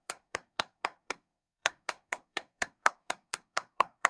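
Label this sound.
hand clapping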